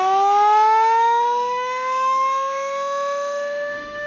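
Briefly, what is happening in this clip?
Emergency vehicle siren over street traffic noise: it winds up from a low pitch to a long held wail.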